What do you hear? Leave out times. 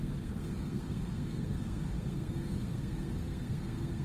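Airbus A320 cabin noise while taxiing on the ground: a steady low rumble from the engines at low power with a constant hum.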